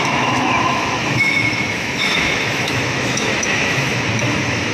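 Metal hand tools clinking against the steel valve train of a forklift engine's cylinder head. There are a few sharp clicks about a second apart, some with a brief metallic ring.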